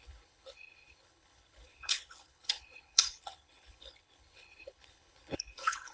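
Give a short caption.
Close-miked chewing of crisp fried insects (silkworm pupae and mole crickets): scattered sharp crunches.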